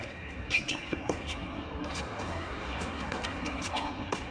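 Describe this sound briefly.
Tennis balls struck by rackets and bouncing on a hard court: a scatter of sharp pops.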